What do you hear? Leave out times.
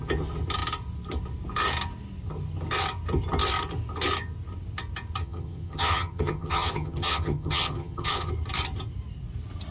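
Ratchet wrench clicking in quick runs as an 18 mm socket backs out the front brake caliper bracket bolts.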